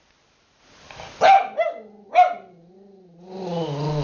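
Cavalier King Charles Spaniel barking sharply twice, then giving a long, low growl that swells near the end: angry vocalising aimed at its owner.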